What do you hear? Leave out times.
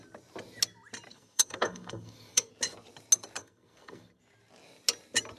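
High-lift jack being pumped.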